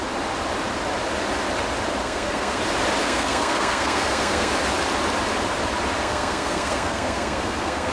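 Steady rushing outdoor background noise that swells a little about two and a half seconds in, with faint wavering tones near 1 kHz.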